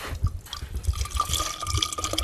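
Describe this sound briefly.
Coconut water pouring from a hacked-open coconut into a plastic water bottle. The tone rises slowly as the bottle fills.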